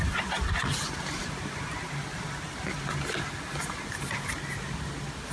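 Pages of a paperback colouring book being turned by hand: soft paper rustles and flicks, the sharpest about halfway through, over a faint steady low hum.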